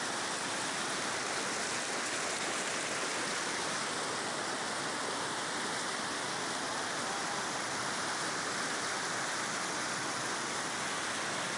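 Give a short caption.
Brown floodwater rushing and churning over the spillway of an old dam reservoir that is overflowing.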